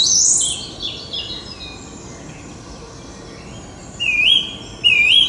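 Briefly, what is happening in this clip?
Wild songbirds singing in woodland.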